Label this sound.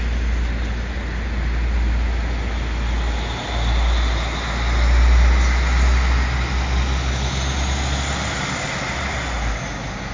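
diesel train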